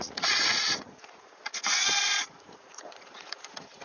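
A 1/4-inch power ratchet run in two short bursts about a second apart, spinning out the two bolts that hold the window glass to the regulator. Light clicks and handling noise follow.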